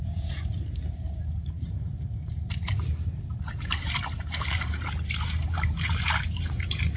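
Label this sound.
water splashing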